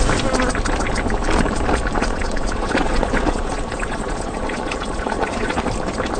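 Sauce simmering in a pot on a camping gas stove, while a hand-held spice grinder is twisted over it, giving a run of quick, irregular crunching clicks.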